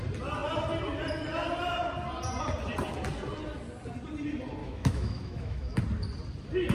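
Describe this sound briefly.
A basketball bouncing and thudding on an indoor court hardwood-style sports floor during play, with many short knocks and echo from the large hall; players' voices call out over it.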